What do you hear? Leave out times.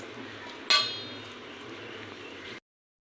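Metal spoon stirring gram-flour batter in a stainless steel bowl, scraping, with about four sharp clinks of the spoon against the bowl that ring briefly.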